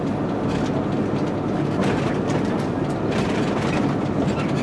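Coach bus cabin noise on the move: a steady engine and road rumble, with a few knocks and rattles as the bus rolls over bumps.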